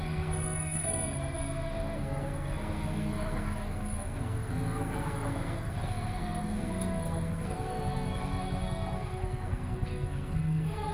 Beitou, Taipei - Graduation
Elementary School Graduation, Sony PCM D50 + Soundman OKM II